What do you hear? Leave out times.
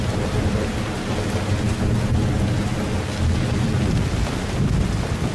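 Thunderstorm.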